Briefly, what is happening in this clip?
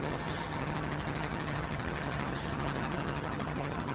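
A truck engine running steadily, with four short hisses of air from the air system.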